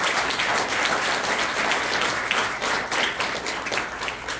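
Audience applauding, many hands clapping together; the clapping dies away near the end.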